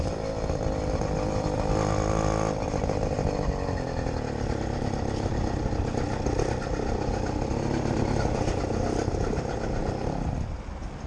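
80cc two-stroke motorized bicycle engine running as the bike rolls slowly at low speed, its note shifting up and down. About ten and a half seconds in it drops to a quieter, lower note as the bike reaches the pump.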